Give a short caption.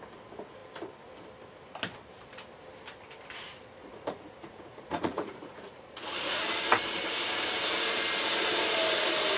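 Small handling clicks.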